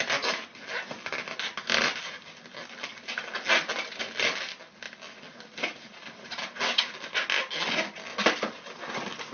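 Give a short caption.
Two inflated 260 latex modelling balloons being handled and tied together at their knotted ends: irregular short noises of latex rubbing under the fingers, with no steady tone.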